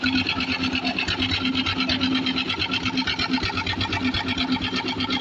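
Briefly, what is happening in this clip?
Concrete mixer machine with its bucket hoist running, a steady, rapid, even mechanical clatter.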